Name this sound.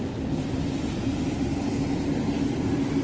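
bus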